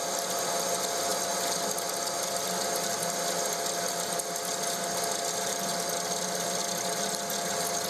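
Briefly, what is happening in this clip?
TOS SN63B lathe under power feed, a square carbide insert turning steel with a cut of about 2 mm at 0.22 mm per revolution, curling off chips hot enough to turn blue. A steady mix of whining tones and cutting hiss.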